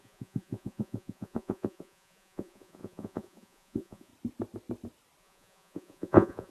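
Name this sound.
cardboard box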